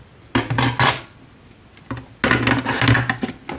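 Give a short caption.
Clear hard-plastic 2.5-inch hard drive enclosure being slid open and handled.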